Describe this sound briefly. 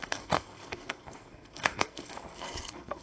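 Trading-card packaging being torn open and crinkled by hand: an irregular run of sharp crackles and rustles.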